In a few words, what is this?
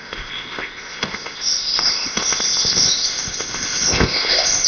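songbird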